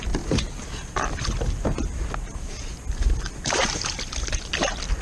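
Handling noise in a fishing kayak: scattered clicks and knocks as a crappie is worked out of a mesh landing net by gloved hands, with one louder rushing burst about three and a half seconds in.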